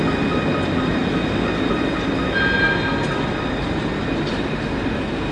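Electric tram running: a steady rumble of wheels on rail with a faint, steady whine above it. A short higher tone rings out about two seconds in.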